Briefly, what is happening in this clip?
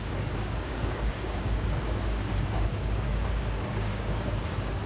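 Speedboat under way: a steady rush of engine drone, churning wake water and wind on the microphone, with no breaks.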